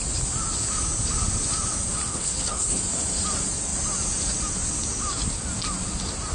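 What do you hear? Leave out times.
Steady road-traffic rumble and wind on the microphone.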